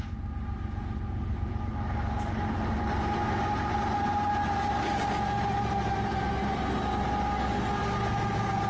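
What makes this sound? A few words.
freight train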